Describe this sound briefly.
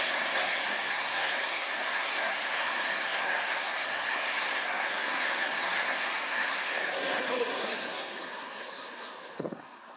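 East Coast electric express train passing through the station at speed.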